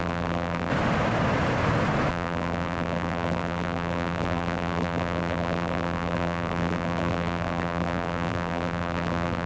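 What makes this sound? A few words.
waterfall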